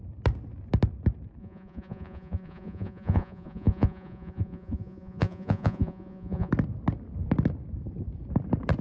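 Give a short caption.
Fireworks display: a dense, irregular run of sharp bangs and crackles over a continuous low rumble.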